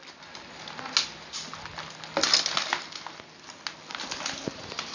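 Live crabs scrabbling in a plastic tub: irregular clicks and scrapes of shells and legs against the plastic and each other, with a louder scraping clatter about two and a half seconds in.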